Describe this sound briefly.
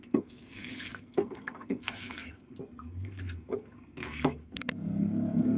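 Water poured from a plastic dipper and splashing into a stainless steel basin, with a few clicks and crinkles from a plastic detergent sachet being handled.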